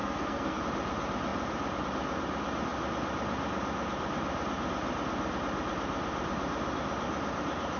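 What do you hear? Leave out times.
Diesel multiple unit's underfloor diesel engines idling steadily, a CrossCountry Voyager standing at the platform.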